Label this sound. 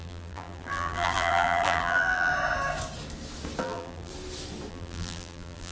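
rooster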